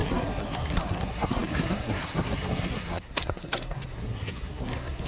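Wind buffeting a helmet-camera microphone as a mountain bike rolls along a gravel dirt road. Sharp clicks and rattles from the bike over the rough ground cut through, with a cluster of them about three seconds in.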